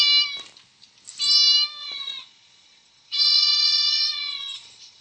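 Recorded cat meows played through a tablet's speaker: long, level, high-pitched cries that start and stop abruptly. One cry ends about half a second in, a shorter one comes around two seconds, and a longer one runs from about three and a half to nearly five seconds.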